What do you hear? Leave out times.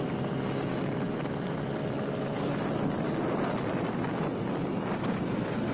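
Steady engine and road noise of a vehicle driving along a highway, heard from on board.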